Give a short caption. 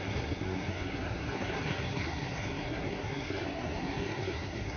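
Freight cars of a long mixed freight train, mostly tank cars and autoracks, rolling past at speed: a steady, loud rumble and clatter of steel wheels on the rails.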